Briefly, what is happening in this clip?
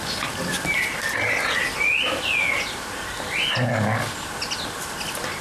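Puppies and an adult standard poodle play-fighting.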